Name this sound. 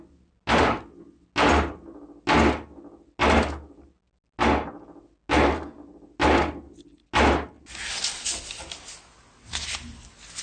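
axe handle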